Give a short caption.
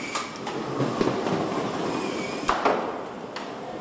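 Car assembly-line factory noise.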